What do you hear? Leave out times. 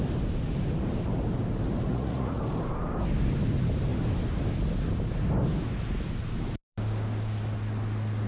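Kiwikraft 585 HTS boat under way at speed: its outboard motor running as a steady low hum beneath heavy wind buffeting on the microphone and the rush of water off the hull.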